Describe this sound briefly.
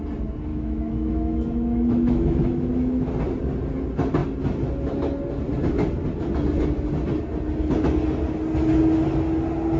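Running sound inside a Sotetsu 9000 series electric train: the motor whine climbs slowly in pitch as the train gathers speed, with sharp wheel clicks over the rails.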